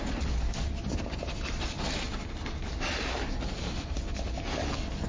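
Weimaraner detection dog sniffing at a hole in a wall around pipes: a few short, breathy sniffs and snorts, the strongest about two and a half seconds in, with light rubbing and taps from its harness and paws. The dog is working a scent, searching for bats.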